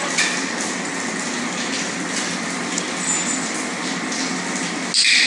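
A single sharp click from a dog-training clicker about four and a half seconds in, marking the puppy's correct hold of its stay before the treat. Before it there is only a faint steady room hum and one soft tick near the start.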